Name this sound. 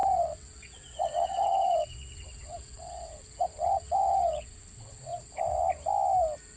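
dove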